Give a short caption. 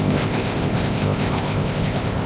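Waterfall pouring into a plunge pool, close by: a steady, even rush of falling water.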